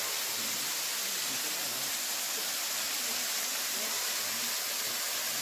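Waterfall pouring down a rock face into a pool: a steady rushing hiss of falling water.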